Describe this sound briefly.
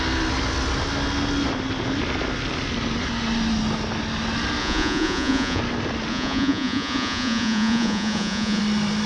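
Motorcycle engine running under a changing throttle on a winding road.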